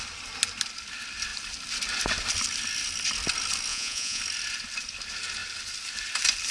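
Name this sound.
bicycle tyres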